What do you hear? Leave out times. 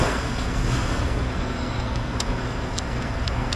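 Steady low machinery hum, with scattered light clicks and taps as a bolt-in circuit breaker and an insulated screwdriver are handled at an open breaker panel.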